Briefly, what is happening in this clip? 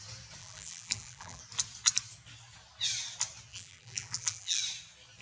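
Infant macaque crying.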